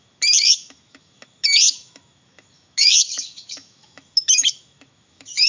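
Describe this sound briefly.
Lovebird calling.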